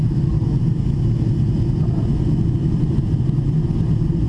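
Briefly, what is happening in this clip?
Steady cabin noise inside a Boeing 777-300ER airliner in level flight: an even rumble of airflow and GE90 engines, heaviest in the low range, with faint steady tones above it.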